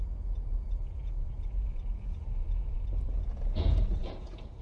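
Low rumble of a moving car, then a loud collision about four seconds in: a quick cluster of three or so impact knocks, after which the noise drops.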